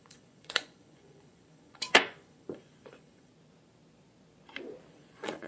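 Plastic clicks and knocks of AAA batteries being handled and pushed into a small plastic speaker's battery compartment, the loudest a sharp click a little over one and a half seconds in. Near the end come two softer, longer rustling sounds.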